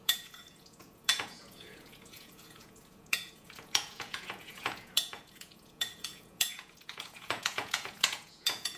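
Metal spoon stirring a wet tomato and spice marinade in a glass mixing bowl, clinking and scraping against the glass at irregular intervals. The clinks come more often in the second half.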